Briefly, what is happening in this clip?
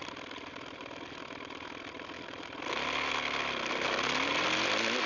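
Dirt bike engine heard from a handlebar-mounted camera while the bike is ridden.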